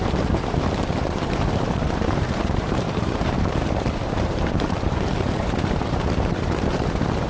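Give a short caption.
Steady rain falling on a tent, a dense, even hiss of drops with no letup.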